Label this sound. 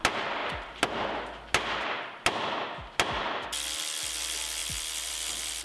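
hammer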